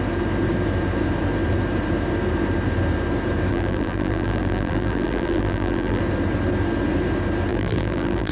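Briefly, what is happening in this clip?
Steady mechanical hum of a running household machine.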